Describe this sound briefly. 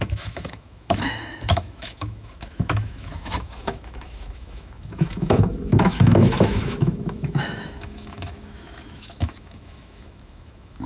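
Handling noise on a craft desk: small clicks and taps as round metal magnets are lifted off a magnetic board, with card stock sliding and rustling.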